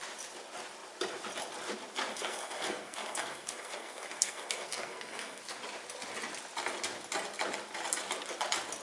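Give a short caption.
A horse walking in deep sand footing: a faint, irregular run of hoofbeats.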